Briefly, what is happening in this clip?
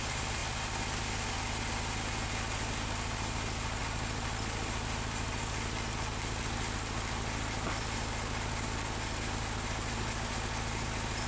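Engine of a portable bandsaw mill running steadily.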